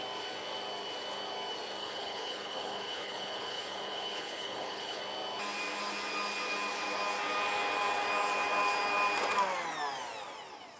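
Electric stand mixer beating soft butter and powdered sugar into a cream: the motor whines up to speed, runs steadily, shifts tone abruptly about five seconds in, then winds down to a stop near the end as it is switched off.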